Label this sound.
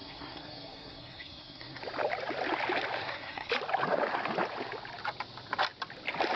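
kayak paddling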